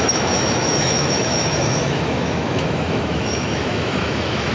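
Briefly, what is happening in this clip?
BR Class 33 diesel locomotive approaching and passing close.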